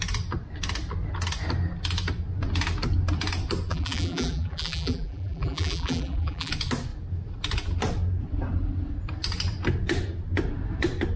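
Ratcheting torque wrench with a 1 1/8 inch socket clicking in short runs as it tightens a block heater element into a Kubota V3307 diesel engine block. The clicks come a few per swing and thin out near the end.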